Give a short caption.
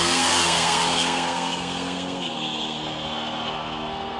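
Drag-racing pickup truck's engine revs up and holds a steady high pitch.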